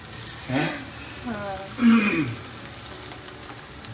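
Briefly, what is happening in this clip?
Paratha frying on a flat tawa griddle over a gas flame: a steady low sizzle.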